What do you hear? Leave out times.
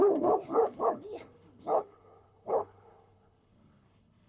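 A dog barking.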